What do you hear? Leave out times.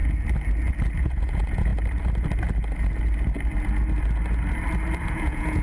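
Mountain bike ridden over rough, wet trail: a loud, steady rumble on the camera's microphone from wind and the bike's motion, with a few sharp knocks from the bike over bumps.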